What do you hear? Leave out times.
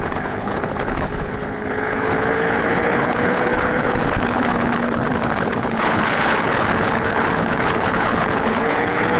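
Honda VFR motorcycle's V4 engine running at road speed, its pitch rising and falling back several times as the throttle is opened and closed through the bends, under steady wind rush on the microphone.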